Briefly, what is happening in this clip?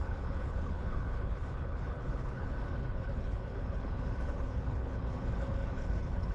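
Volvo semi-truck under way: a steady deep rumble of engine and road noise, with a faint steady whine above it.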